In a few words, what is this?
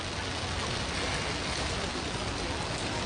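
rain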